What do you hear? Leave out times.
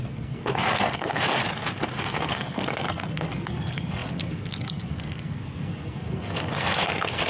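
Dry multani mitti (fuller's earth) clay chips crunching and clattering in two crackly bursts, with scattered sharp clicks of chips in between.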